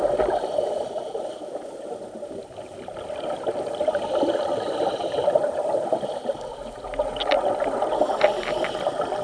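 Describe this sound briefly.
Scuba diver breathing through a regulator underwater.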